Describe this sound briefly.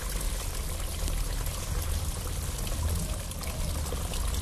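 Water spilling and trickling steadily down a small stepped rock waterfall into a garden fish pond.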